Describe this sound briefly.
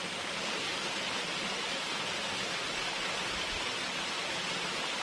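Waterfall pouring steadily: an even rush of falling water, mostly a high hiss, that holds constant without change.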